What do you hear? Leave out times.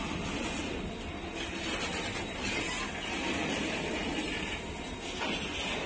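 Loaded coal freight wagons rolling past at close range, a steady rumble and rattle of wheels on rail.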